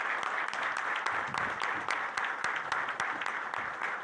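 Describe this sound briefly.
Audience applauding: a dense patter of many hands clapping.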